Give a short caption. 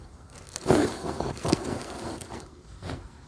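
Close handling noise.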